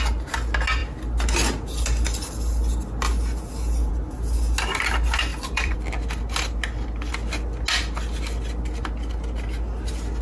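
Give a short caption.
Irregular sharp clicks and light taps of hard plastic being handled: the styrene body shell of a Hasegawa 1/24 BMW 2002 ti kit turned over in the hands above the parts box.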